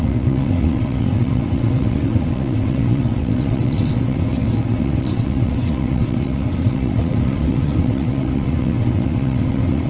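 Gold Dollar 66 straight razor scraping lather and stubble off the jaw and neck in a run of about a dozen short, faint strokes, starting about one and a half seconds in. A steady low hum runs underneath.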